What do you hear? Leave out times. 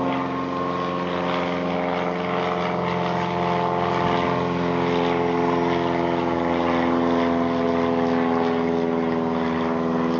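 John Deere 230C LC excavator's diesel engine running steadily under working load as the arm and bucket dig.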